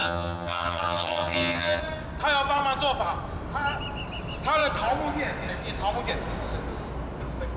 Zhongzheng District, Taipei - labor protests
labor protests, Sony PCM D50 + Soundman OKM II